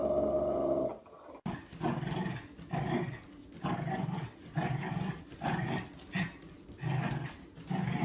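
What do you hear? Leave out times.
A large dog growling at its own reflection in a mirror.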